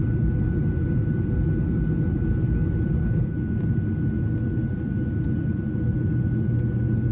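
Steady low rumble of a Boeing 737's engines and airflow heard inside the passenger cabin, with a thin constant whine running through it.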